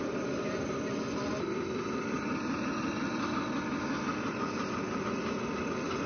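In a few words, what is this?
steam locomotive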